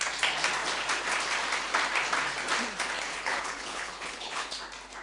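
Church congregation applauding. The clapping starts suddenly and dies away near the end.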